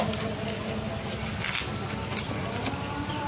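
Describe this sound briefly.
A hand-forged knife slicing through an onion and striking the wooden chopping block beneath: a few sharp knocks.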